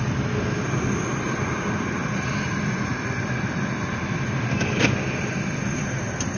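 Steady rumble of a car running, heard from inside the cabin.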